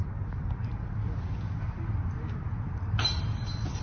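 A disc golf putt striking the metal chains of a basket near the end, a sudden metallic chain rattle as the disc bounces off and out. A steady low background rumble runs underneath.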